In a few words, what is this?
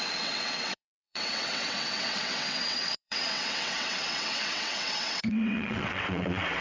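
jet engine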